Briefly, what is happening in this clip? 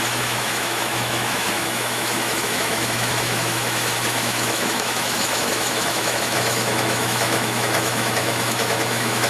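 Belt-driven milling machine running with a large face-milling cutter taking a facing pass across a 6061 aluminum plate: a steady motor hum under the continuous noise of the cut.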